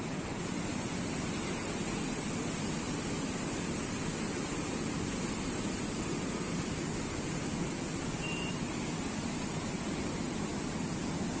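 Steady rushing wind noise buffeting a phone's microphone on a moving motorbike, with vehicle and road noise underneath. A short high chirp comes about eight and a half seconds in.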